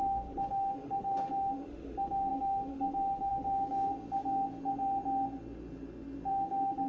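Morse code (CW) from ARRL station W1AW received on a shortwave radio: a single beep tone keyed on and off in dots and dashes over receiver hiss, with a pause of about a second near the end. It spells the bulletin's opening general call, QST QST QST de W1AW.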